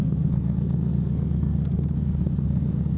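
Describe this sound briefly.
De Havilland Canada DHC-2 Beaver's nine-cylinder Pratt & Whitney R-985 radial engine and propeller, heard from inside the cockpit, running loud and steady.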